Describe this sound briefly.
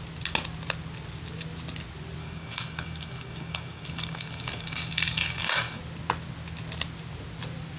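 Fingers picking at and peeling the plastic shrink-wrap off a boxed deck of playing cards: irregular crinkles and sharp clicks.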